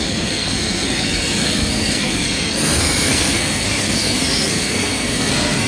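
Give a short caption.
Tile glazing line conveyors running with a steady machine hum.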